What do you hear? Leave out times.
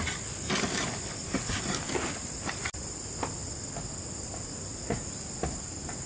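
A steady high drone of insects.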